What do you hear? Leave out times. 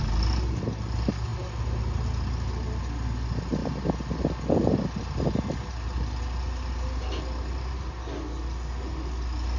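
Steady low rumble of an idling vehicle engine.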